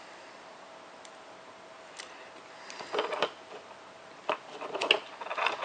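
A thin metallic foil packet crinkling and crackling as it is picked up and handled, in short bursts from about three seconds in.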